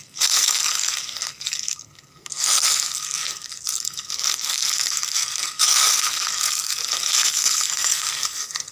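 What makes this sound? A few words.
footsteps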